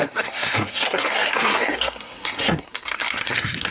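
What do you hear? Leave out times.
Irregular scraping and crackling of steel wire being twisted tight around a split log to bind its pieces back together, with sharp clicks throughout.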